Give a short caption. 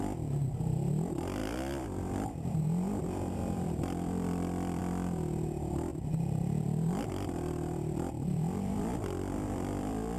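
Stock 2006 Yamaha YFZ450 ATV's single-cylinder four-stroke engine revving hard and dropping back again and again.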